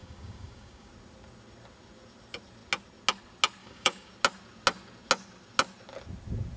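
Hammer nailing a wooden fireworks mortar rack: about nine sharp strikes in an even run of roughly two and a half a second, starting a little before halfway, followed by a low rumble near the end.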